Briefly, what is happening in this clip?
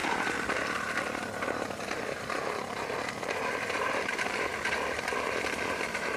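Plastic toy push lawn mower rattling as it is pushed over grass: a steady clatter with many small clicks.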